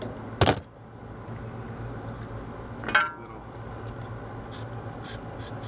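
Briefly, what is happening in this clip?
Small metal clicks and clinks of a hex key working the set screw on an AC condenser fan blade's hub, with a few sharper knocks, over a steady low hum.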